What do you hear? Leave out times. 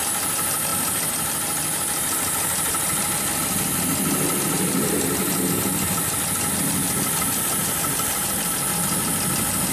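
HighTex 71008 automatic pattern sewing machine running a programmed stitch cycle, sewing a box-and-X reinforcement pattern through thick harness webbing: a fast, even needle rhythm with a steady whine.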